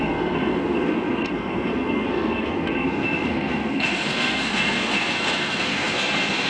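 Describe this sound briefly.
Freight train of hopper and tank cars rolling past at a grade crossing: a steady rumble of wheels on rail.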